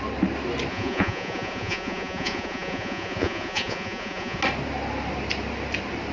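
Eating with the hand: irregular soft clicks and smacks of chewing and of fingers mixing rice on a plate, about ten in all, the loudest a little under four and a half seconds in, over a steady faint hiss.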